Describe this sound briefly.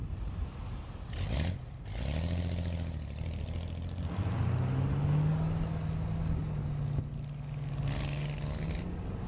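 Road noise heard from a moving car: heavy wind noise and tyre roar.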